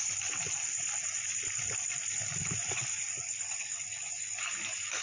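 Thick sauce bubbling in a wok while a wooden spatula stirs it, with a single sharp tap near the end.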